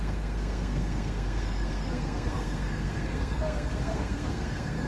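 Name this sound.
truck engine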